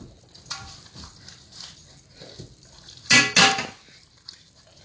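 A German Shepherd puppy licking a shallow aluminium feeding pan, with soft scattered licking sounds. There is a light metallic clink about a second in, then two loud metal clanks of the pan about a third of a second apart, a little past halfway.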